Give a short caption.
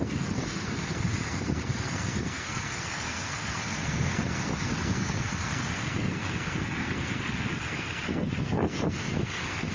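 Muddy floodwater rushing out in a steady torrent from a water burst at a hydroelectric power station, with wind buffeting the phone's microphone.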